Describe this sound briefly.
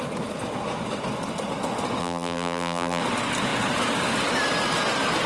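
Ride-on scale model train running on its track.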